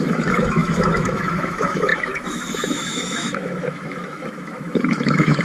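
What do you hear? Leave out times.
A diver breathing through a scuba regulator underwater.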